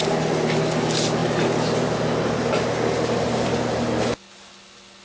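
A steady mechanical drone, like a running motor, which cuts off abruptly near the end, leaving only a faint hum.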